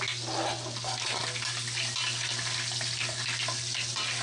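Cooked mussels being stirred in a pan, the shells clicking and scraping against each other and the pan over a steady sizzle, with a steady low hum underneath.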